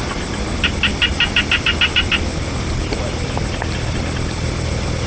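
A small animal calling: a rapid run of about ten short chirps, some six a second, starting about a second in and lasting about a second and a half, over a steady low hum.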